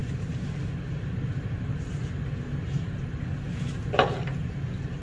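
A steady low hum, with one short sound about four seconds in.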